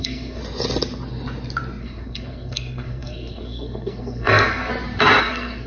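Soft slurping and small mouth sounds as broth is sipped from a metal spoon, then two loud, sudden sounds close to the microphone, a little under a second apart, near the end.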